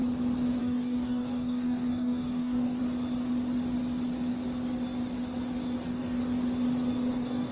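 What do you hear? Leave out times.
Three-layer UPVC roof-sheet co-extrusion line running.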